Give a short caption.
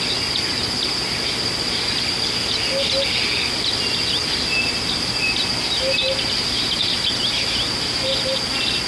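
Outdoor daytime ambience: a steady high-pitched insect drone, with birds chirping and twittering on and off throughout.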